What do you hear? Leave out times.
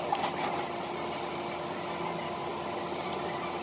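Steady mechanical room hum in a restaurant, with a few light clicks of a metal fork against a plate.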